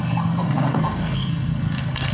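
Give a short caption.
A few sharp metallic clicks and taps as a hex key and loose parts knock against the aluminium body of an AC vacuum pump being taken apart.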